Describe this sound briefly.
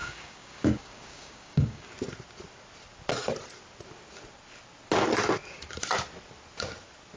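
Empty plastic Diet Coke bottles picked up by hand and gathered into a plastic bag: a run of irregular hollow knocks and clatters as the bottles hit each other and the bag, some louder than others.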